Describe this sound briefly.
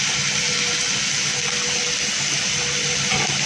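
Chopped onion and curry leaves sizzling in hot oil in a small pan for a tempering: a steady hiss with a few faint crackles.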